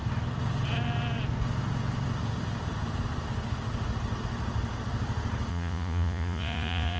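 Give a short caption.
Sheep bleating.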